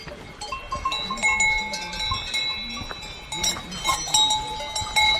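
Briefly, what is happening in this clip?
Many small livestock bells ringing and clinking at several different pitches, in an irregular, overlapping jangle.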